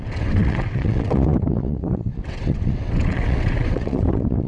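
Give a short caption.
Mountain bike riding fast down a gravel downhill track: heavy wind buffeting on the camera's microphone, tyres crunching and rolling over gravel, and irregular rattles and knocks from the bike over the bumps.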